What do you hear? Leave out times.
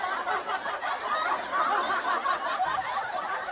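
A crowd of people laughing and chattering together, starting abruptly and fading out slowly.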